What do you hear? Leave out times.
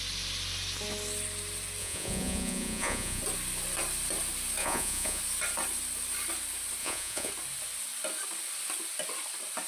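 Diced potatoes frying with a steady sizzle in a metal kadai, with a steel spoon scraping and clinking against the pan as they are stirred.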